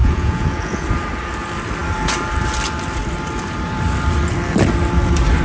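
Ceremonial honor guards' drill: several sharp clacks over a steady low rumble, the loudest and deepest about four and a half seconds in.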